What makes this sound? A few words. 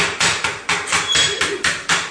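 wooden spoon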